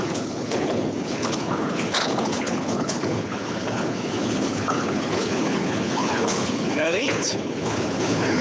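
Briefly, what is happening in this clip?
Candlepin bowling alley din: a ball rolling down a wooden lane and pins being knocked, with a few sharp knocks, over a steady loud hubbub of voices and machinery.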